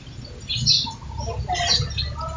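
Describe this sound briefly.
Small birds chirping now and then in the background.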